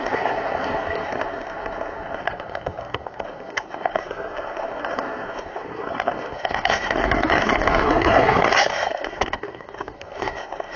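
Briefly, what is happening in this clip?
Wind and the flapping stunt kite heard from a camera mounted on the kite.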